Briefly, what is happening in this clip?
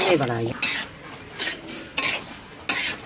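Metal spatula scraping and clanking against an iron wok as chopped bottle gourd and dry fish are stirred and fried, with a light sizzle.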